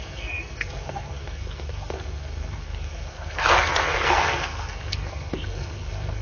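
A brief splash or slosh of water about three and a half seconds in, over a steady low hum, with a short high chirp at the start.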